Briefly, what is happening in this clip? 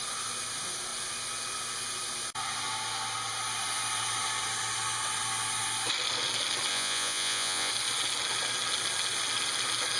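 Sawmill machinery running, a steady mechanical din with no break.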